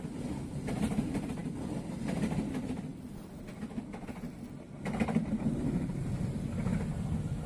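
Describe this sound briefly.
Passenger train of coaches hauled by a CC206 diesel locomotive passing close by, its wheels clattering over the rail joints under a heavy rumble.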